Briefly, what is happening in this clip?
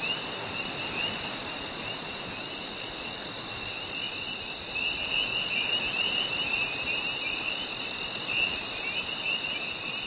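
Night insects chirping together, crickets among them.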